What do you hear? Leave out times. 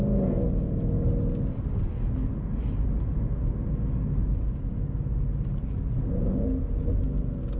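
Ford Mustang GT's 5.0 V8 engine heard from inside the cabin while driving, a steady low rumble with road noise.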